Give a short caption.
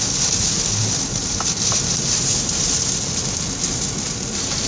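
Heavy storm rain pelting a car, heard from inside: a steady hiss of rain on the roof and glass.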